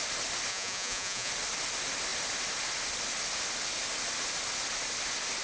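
Small waterfall running: a steady, even rush of falling water.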